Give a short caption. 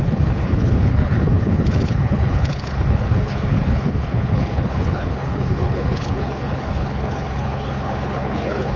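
Boom lift's engine running with a steady low drone.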